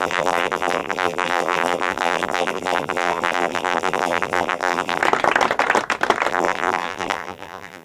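Audience applause: many people clapping steadily, dying away about a second before the end.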